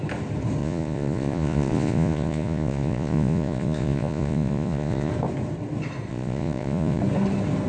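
Loud steady machinery hum and rumble filling the cutting room, with a few short sharp clicks of a boning knife working on lamb against bone and board.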